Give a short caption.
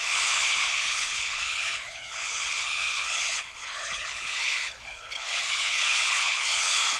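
A flock of cockatoos screeching, many harsh calls overlapping almost without a break.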